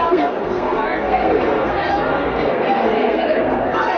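Many voices talking at once: a steady babble of chatter with no single voice standing out.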